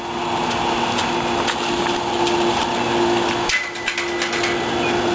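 Steady mechanical hum over a hiss of noise, briefly cut off about four seconds in.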